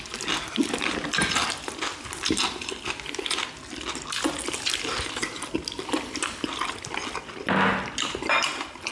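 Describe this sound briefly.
Wet chewing and lip-smacking of several people eating boiled chicken, with the soft meat being pulled apart by hand; a steady run of small wet clicks and smacks, with the odd clink of a dish.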